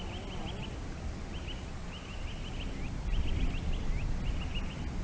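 White-tailed eagle calling: about six bursts of rapid, high yelping notes, several notes to a burst and roughly one burst a second. Wind rumbles on the microphone underneath, growing stronger toward the end.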